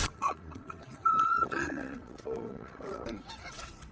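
A loud explosion blast cuts off abruptly just after the start, followed by a flock of Canada geese honking.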